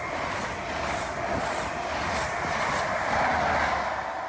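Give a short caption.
Passenger trains passing at speed on a main line.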